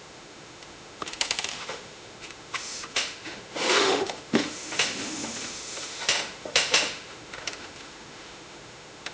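Hands handling a laptop and a small screwdriver: scattered clicks and knocks on the plastic case, with a quick run of clicks about a second in and a brief rustle near the middle.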